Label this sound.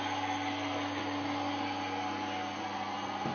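elevator motor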